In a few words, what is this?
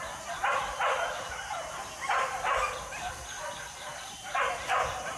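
dog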